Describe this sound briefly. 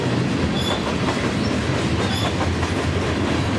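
A passing freight train's cars (hoppers, boxcars and tank cars) rolling by: a steady, loud rumble and rattle of steel wheels on the rails, with short high squeaks now and then.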